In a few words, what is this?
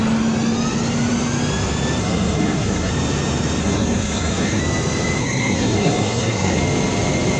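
jet engine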